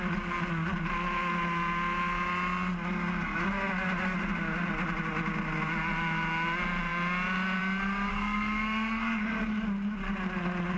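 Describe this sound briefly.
Onboard sound of a road-racing kart's two-stroke engine at high revs.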